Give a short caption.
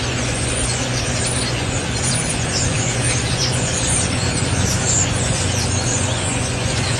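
A huge flock of dark songbirds feeding on the ground, giving a dense, unbroken chatter of squeaks and whistles.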